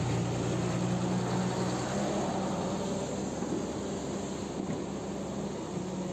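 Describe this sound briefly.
Battery-powered toy excavator running.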